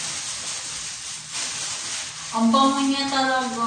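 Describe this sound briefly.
A plastic carrier bag rustles and crinkles while herbs are handled from it. Two drawn-out voice sounds come through.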